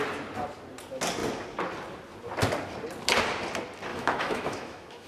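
Foosball play on a Garlando table: a run of sharp knocks and clacks, irregularly spaced, as the ball is struck by the rod-mounted figures and the rods knock against the table.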